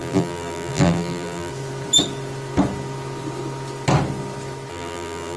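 Amphenol RJ21 wire insertion tool being opened up by hand, its metal parts giving about five separate clicks and clunks, one with a brief metallic ring and the loudest about three and a half seconds in.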